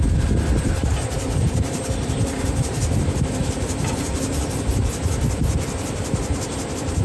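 Salt, pepper and garlic seasoning shaken from a plastic shaker bottle, the grains falling as a fine scattered ticking onto raw ribs and an aluminum sheet pan. A few louder low knocks of handling come at the very start.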